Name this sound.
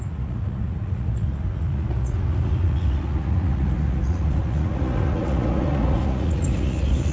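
vehicle engine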